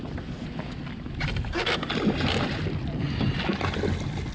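Water splashing as a small hooked northern pike thrashes at the surface beside the boat while it is reeled in, getting louder and busier about one and a half seconds in.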